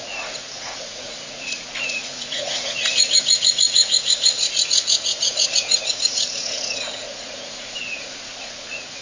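Outdoor bush ambience with a steady hiss and scattered short high chirps. About three seconds in, a loud, rapid series of high-pitched animal calls starts, about six a second, and fades away over some three seconds.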